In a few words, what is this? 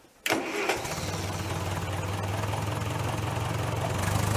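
tractor engine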